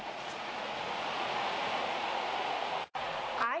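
Steady rushing wind, growing slightly louder, cut off suddenly about three seconds in. A woman laughs near the end.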